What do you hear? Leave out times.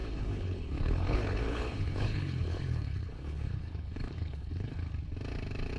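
Yamaha enduro motorcycle engine running at uneven throttle, revving up and down through deep mud, with scraping and clattering knocks from the bike.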